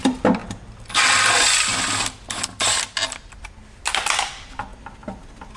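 Red cordless power tool with a socket spinning out the last oil pan bolts: one steady run of a little over a second about a second in, and a shorter burst about four seconds in, with light clicks and knocks of metal parts between.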